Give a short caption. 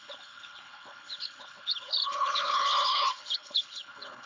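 Young Isa Brown chicks peeping in many short, high chirps.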